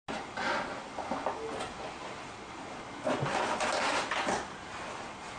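Hands working and spreading flour on a wooden pastry board: irregular brushing and scraping strokes, loudest in a cluster a little past the middle. The sound cuts out briefly at the very start.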